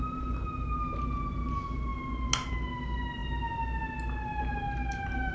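Emergency vehicle siren wailing in the distance, one long tone that rises briefly and then falls slowly and steadily. A single sharp click sounds about two and a half seconds in.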